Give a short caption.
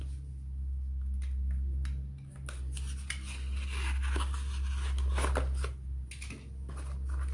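Utility knife slitting a small cardboard box open, with sharp scraping cuts and the cardboard flaps rustling and clicking as they are pulled apart, over a steady low hum.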